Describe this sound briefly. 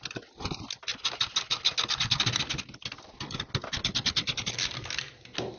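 Hammer blows on a spanner against the rusted-solid spring collar of a motorcycle rear shock held in a vise.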